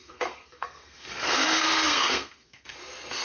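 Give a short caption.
Ryobi drill spinning a 3D-printed jet-pump impeller underwater, running steadily with a whine over churning water.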